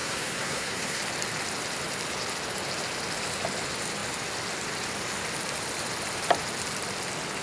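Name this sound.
frying steak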